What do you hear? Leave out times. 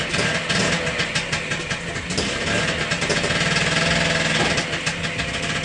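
Piaggio Ape TM 703 engine starting and running on its first test after a new cylinder and piston were fitted to cure a seized piston; its level rises and falls unevenly.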